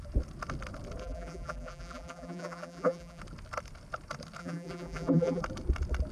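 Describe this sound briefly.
Underwater sound picked up by a camera held below the surface: a steady scatter of sharp crackling clicks over a muffled water rumble.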